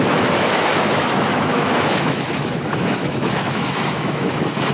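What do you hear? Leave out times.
Strong wind buffeting the microphone over choppy sea, with waves and churned water rushing and splashing past a small boat. The noise is steady, rising and falling in gusts.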